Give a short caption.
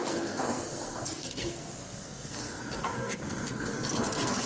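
Shengming multi-head sequin embroidery machine stitching at speed: a fast, steady, even needle clatter.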